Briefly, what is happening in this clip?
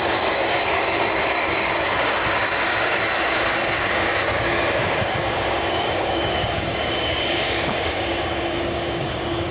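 Boeing 747-400's GE CF6-80C2 turbofan engines running at low taxi power as the jet rolls past: a steady high-pitched whine over a broad rushing roar.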